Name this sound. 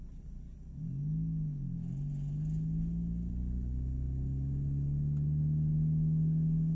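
car engine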